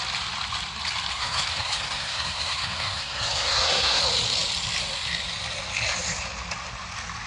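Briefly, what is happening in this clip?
Motorised LEGO train pushing the Orient Express set along plastic LEGO track: a steady whirr of the motor and light rattle of wheels on the rails.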